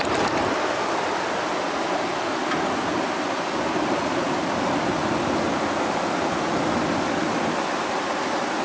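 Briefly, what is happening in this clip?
Steady rushing of river water falling over a weir.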